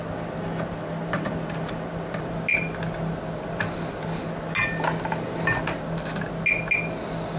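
A handful of small, sharp metallic clicks and clinks, the loudest just under five seconds in and a quick pair near the end, as soldering tools and parts are handled on a circuit board, over a steady low hum.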